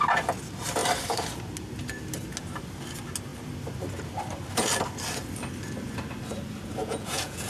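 Scattered rubbing and knocking as a rubber serpentine belt is worked off the engine's pulleys by hand, over a low steady hum. The sharpest knock comes about half a second in, with another around four and a half seconds in.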